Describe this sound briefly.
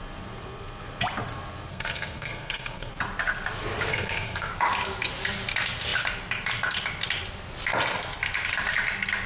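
Breaded potato cutlets frying in oil on a low flame.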